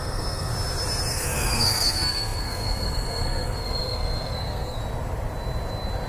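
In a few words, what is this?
RC airplane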